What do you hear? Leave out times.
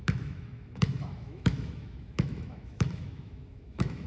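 Basketball dribbled on a hardwood gym floor.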